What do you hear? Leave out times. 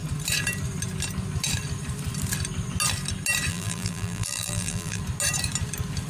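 A metal spoon clinks and scrapes against a ceramic plate while tossing fried spiders in chilli salt.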